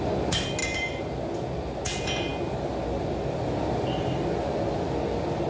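Two hand-hammer blows on a hot steel knife blade against an anvil, about 0.4 and 1.9 seconds in, each with a short metallic ring. Under them, the gas forge runs with a steady rushing noise.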